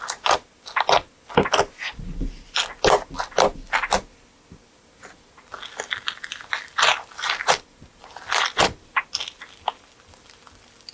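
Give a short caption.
Fluffy slime with small foam beads being squeezed, poked and stretched by hand, giving a rapid run of small squishy pops and clicks.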